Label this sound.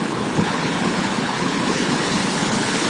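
road traffic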